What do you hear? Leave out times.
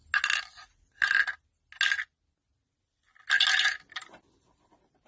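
Small hard-plastic toy kitchen pieces being handled: scattered clicks, taps and light clinks as miniature plastic food items are set down and a toy fridge's door and compartment are opened and closed.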